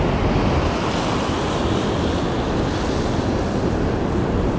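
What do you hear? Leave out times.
Storm waves on the Black Sea breaking, a continuous rush of surf and spray with wind buffeting the microphone.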